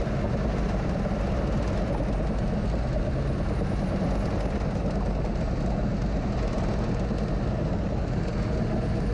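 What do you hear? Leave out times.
Caterpillar D6T LGP crawler dozer running steadily under load as it pushes dirt with its blade, heard from inside the cab. Faint higher whines glide up and down several times over the steady engine sound.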